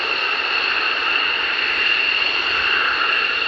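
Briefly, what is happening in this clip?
F-16 fighter jets' Pratt & Whitney F100 turbofans running at low taxi power: a loud, steady high-pitched whine over an even jet rush.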